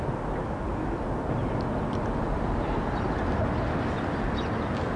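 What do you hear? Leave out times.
Outdoor trackside ambience.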